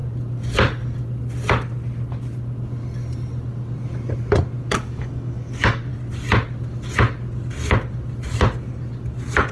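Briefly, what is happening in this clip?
Chef's knife slicing green bananas on a plastic cutting board.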